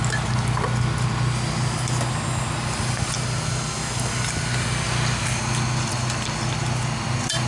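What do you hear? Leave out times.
A steady low hum runs throughout, with a few faint, light knocks of a wooden ladle against an unglazed clay pot as tamarind is mashed in water.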